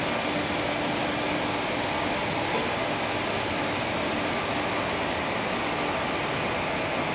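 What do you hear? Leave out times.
Indian Railways locomotive horn.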